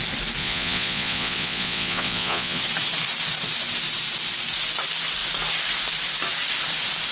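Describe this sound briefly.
Pork belly frying on a large flat steel griddle: a steady, dense sizzle of rendering fat, with frequent short clicks and taps of metal tongs and a knife working the meat.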